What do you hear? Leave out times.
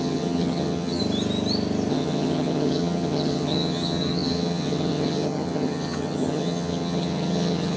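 A steady, low engine hum runs throughout.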